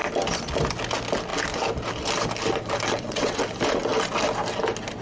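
Foil energy-drink sample sachets being shaken and rummaged through inside a cardboard box: a quick, irregular run of clicks and crinkly rustles.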